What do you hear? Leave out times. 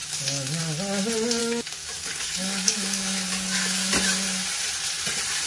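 Okra and potato pieces sizzling steadily in hot oil in a frying pan while a metal spatula stirs and scrapes them, with occasional clicks of the spatula on the pan. A low humming holds a few notes that step in pitch, in three stretches.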